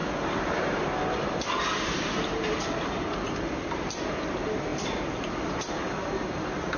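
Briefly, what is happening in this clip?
Car assembly plant din.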